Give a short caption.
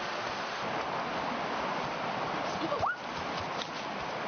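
A small rocky stream rushing over stones: a steady wash of running water.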